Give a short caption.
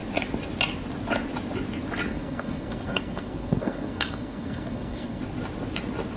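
Close-miked chewing of a burger: steady wet chewing with many small mouth clicks and smacks scattered throughout.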